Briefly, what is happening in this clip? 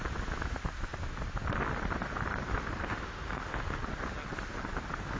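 Wind noise on an action camera's microphone.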